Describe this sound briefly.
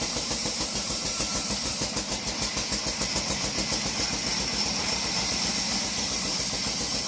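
A 48-inch vertical bandsaw at a sawmill running steadily, its machinery making a dense mechanical noise with a fast, even pulse.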